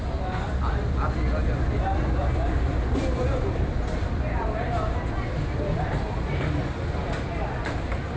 Guiyang St., Wanhua Dist., Taipei City - Traditional markets
Taipei City, Taiwan, 3 November 2012